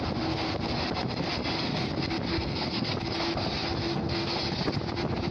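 Shinano Railway 115-series electric train running, heard through an open side window: a loud, steady roar from the traction motors with a humming tone, mixed with wind buffeting the microphone.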